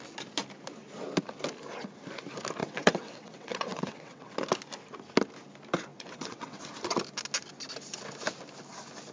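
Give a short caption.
Hands handling a cardboard tablet box as it is opened: irregular taps, scrapes and rustles of the box and a thin foam packing sheet.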